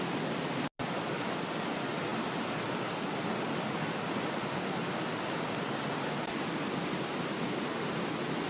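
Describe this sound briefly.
Steady rush of a waterfall pouring into a rocky gorge, a dense even noise of falling water.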